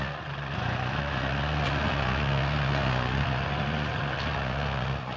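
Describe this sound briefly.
Kubota tractor's diesel engine running under load as its front blade pushes soil.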